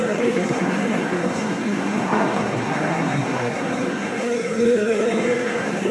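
Steady electrical hum, a single held tone, over faint room noise.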